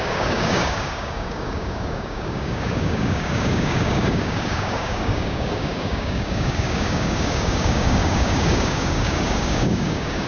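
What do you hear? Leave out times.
Low surf breaking and washing up a sandy shore.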